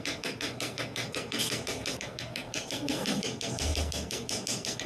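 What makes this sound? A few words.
mallet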